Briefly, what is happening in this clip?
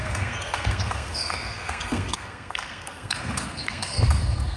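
Table tennis balls clicking irregularly off paddles and tables across a busy hall, over a steady murmur of the hall. A few low thumps stand out.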